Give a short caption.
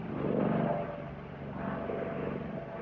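Airbus H145 twin-engine helicopter flying over, a continuous rotor and turbine sound that swells and fades several times.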